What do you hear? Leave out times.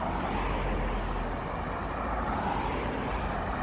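Road traffic passing close by.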